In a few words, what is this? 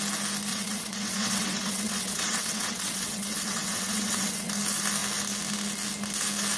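welder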